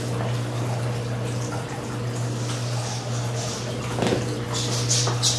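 Scissors snipping through hair, several quick sharp snips near the end over a steady low hum.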